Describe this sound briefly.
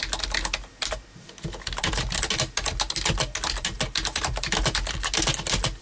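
Computer keyboard being typed on: a sentence keyed in quick runs of key clicks, with a few short pauses between runs.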